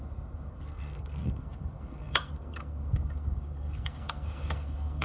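Hand cutters snipping the plastic retaining clips of a trim panel: one loud sharp snap a little over two seconds in, then several lighter clicks. A steady low hum runs underneath.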